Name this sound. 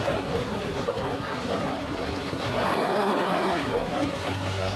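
drag car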